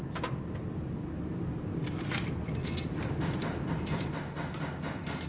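Workshop machinery running with a steady low rumble, and from about two seconds in, sharp ringing clanks of steel on steel every second or so.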